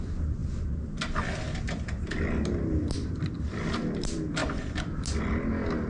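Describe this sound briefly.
Wrench turning a Honda CA160's crankshaft by hand at the nut on the ignition points cam, with metal scraping and rattling.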